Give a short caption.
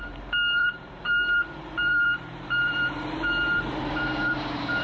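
Vehicle reversing alarm beeping in an even rhythm over a running engine.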